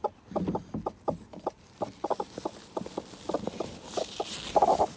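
Broody hen on her nest clucking in short repeated notes, three or four a second, with a brief rustle about three and a half seconds in.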